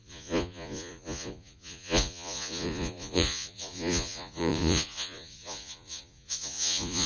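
Damascus steel blade of a Rough Ryder canoe pocket knife shaving curls off a wooden stick in repeated short, scraping strokes, with aluminium foil crinkling under the hands and falling shavings.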